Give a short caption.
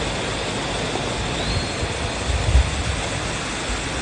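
Steady, even hiss of outdoor background noise.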